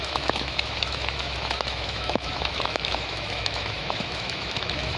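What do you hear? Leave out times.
Steady rain, with many separate drops ticking sharply close by, as on a plastic rain cover over the camera.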